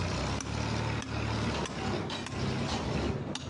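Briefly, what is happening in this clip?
Water running in a steel borewell casing pipe.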